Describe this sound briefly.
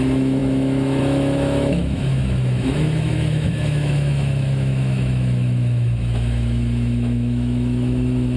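SEAT Leon Supercopa race car's turbocharged four-cylinder engine running hard under race conditions, heard inside the stripped cabin. The engine note holds and climbs through each gear.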